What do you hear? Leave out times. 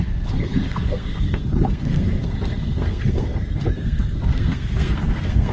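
Wind buffeting the microphone and small waves slapping against a small boat's hull.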